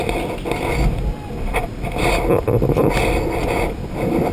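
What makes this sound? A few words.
rustling brush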